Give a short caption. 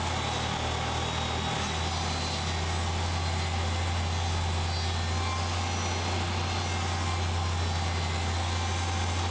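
Table saw running steadily as a long strip of wood is ripped lengthwise into a thin batten. A low motor hum sits under the continuous noise of the blade cutting.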